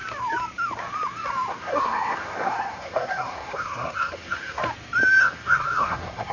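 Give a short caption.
A litter of 24-day-old puppies whimpering and squeaking, with many short, high, overlapping cries.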